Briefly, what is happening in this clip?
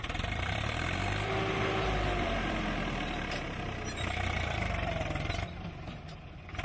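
Swaraj 744 XT tractor's three-cylinder diesel engine revving up hard under load, pulling a loaded soil trailer.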